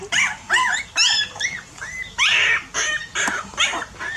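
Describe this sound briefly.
Newborn puppies squeaking and whimpering in many short, high calls while they suckle from their mother.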